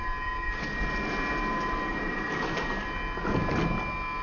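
Stockholm metro train standing at the platform, giving out a steady high electrical tone of several pitches held together for about five seconds, with a short cluster of clanks about three and a half seconds in.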